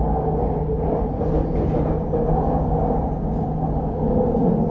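Purple Line elevated metro train running, heard from inside the carriage: a steady rumble with a constant low hum.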